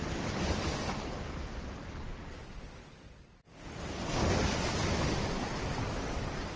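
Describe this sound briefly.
Sea waves washing.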